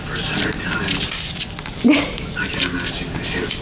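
Puppies scuffling on newspaper, with many small clicks and rustles from paws on paper, and one short yelp from a puppy about two seconds in.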